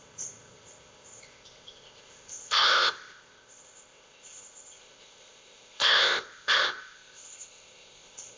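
Crow cawing three times: one caw about a third of the way in, then two quick caws in a row a few seconds later.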